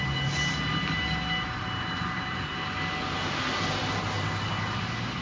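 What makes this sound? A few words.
crossing bells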